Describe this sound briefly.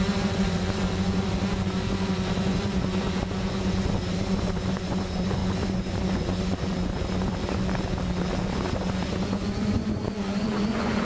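Multirotor drone's motors and propellers humming steadily, heard on the drone's own camera.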